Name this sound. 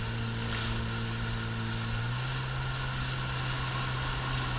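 boat engine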